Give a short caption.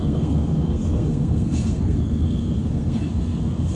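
Heavily amplified outdoor field recording: a loud, steady low rumble and hiss.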